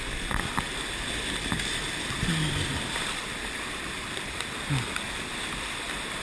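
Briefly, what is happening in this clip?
Whitewater rapids rushing and splashing steadily around an inflatable raft as it is paddled through, with a few sharp knocks.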